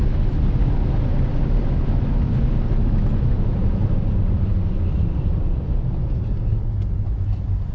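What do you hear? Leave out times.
Pickup truck pulling away and driving down a sandy dirt road, heard from inside the cab.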